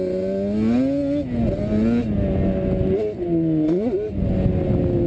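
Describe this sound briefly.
Sport ATV engine under load, its pitch climbing and dropping again and again as the throttle is worked and the gears change while riding on sand.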